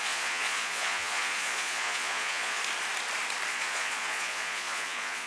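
Audience applauding steadily, the clapping beginning to die away near the end.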